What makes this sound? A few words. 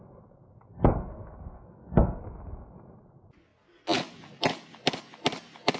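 gunshot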